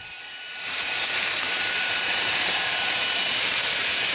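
Handheld hair dryer running and blowing hot air: a steady rush of air with a faint motor whine, getting louder about a second in.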